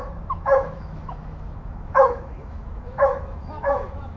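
A dog barking repeatedly, about six short barks with uneven gaps between them.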